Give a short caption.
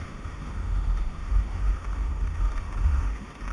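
Hiss and scrape of gliding over packed snow down a ski run.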